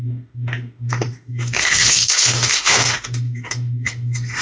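Foil trading-card pack wrapper being torn open and crinkled by hand, the loudest stretch of tearing and crackling about one and a half seconds in, with lighter crinkles before and after.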